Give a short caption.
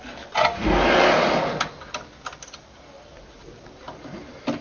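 Scattered clicks and rattles of wires and plastic connectors being handled on a furnace control board.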